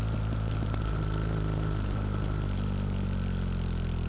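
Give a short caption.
Motorcycle engine heard from on board while riding at road speed, its note dropping and climbing again a few times as the rider changes gear and accelerates.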